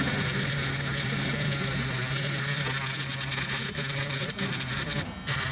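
Steady buzz of a small motorised tool, with fine scratching, as the varnish coating is ground off around a relay's solder pins on a circuit board. The buzz cuts out briefly twice near the end.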